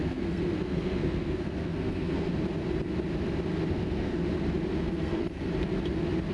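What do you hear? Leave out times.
Steady cabin noise of a jet airliner taxiing: a constant engine drone with a strong low hum, heard from inside the cabin.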